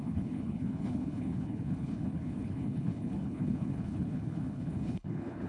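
Propane burner firing a small smelting furnace, running with a steady low rumble. It cuts out for an instant about four and a half seconds in, then carries on.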